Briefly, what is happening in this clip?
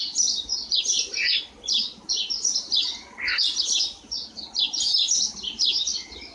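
Garden birds chirping in a fast, continuous chatter of short high chirps.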